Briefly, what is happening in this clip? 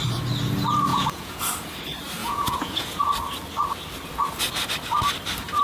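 Birds calling.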